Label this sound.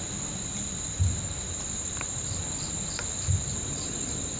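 insects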